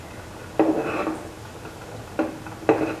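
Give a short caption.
Metal spoon clinking and scraping against a steel pot of boiling rice as it is stirred, about six knocks, each with a short ring.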